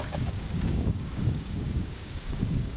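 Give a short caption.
Ride noise of a bicycle rolling along a paved cycle path: a continuous low rumble with irregular surges of wind buffeting the microphone.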